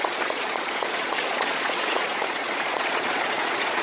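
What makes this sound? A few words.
applause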